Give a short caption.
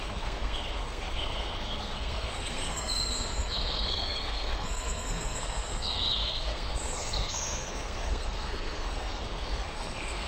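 Birds chirping and calling in scattered bunches over a steady hiss of outdoor background noise.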